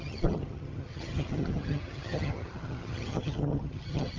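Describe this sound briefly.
Wind buffeting the microphone: an uneven low rumble that rises and falls, with a few short knocks.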